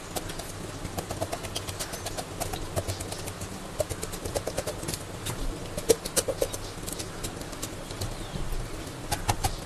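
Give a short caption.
A fork pricking a whole raw chicken on a wooden cutting board: quiet, irregular clicks and taps as the tines go through the skin and knock the board, with soft handling of the bird between them.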